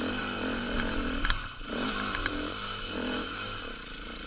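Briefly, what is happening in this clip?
KTM 450 EXC's single-cylinder four-stroke engine running as the bike is ridden.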